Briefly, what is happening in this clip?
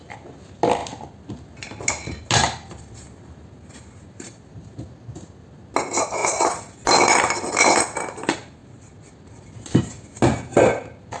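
Metal clinks, knocks and clatter as a recessed light fitting's aluminium reflector, trim ring and parts are handled and set down on a workbench during dismantling.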